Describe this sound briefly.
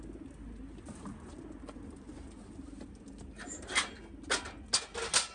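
Many pigeons cooing steadily inside stacked metal transport crates.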